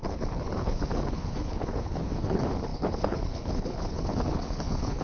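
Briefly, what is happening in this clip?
Wind rushing over the microphone of a motorcycle riding at road speed, a loud steady noise with the low drone of the bike and road beneath it.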